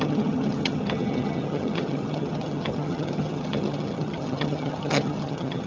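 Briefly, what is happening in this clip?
Car interior noise while driving on a wet road in rain: a steady engine and tyre hum with scattered ticks of raindrops on the car.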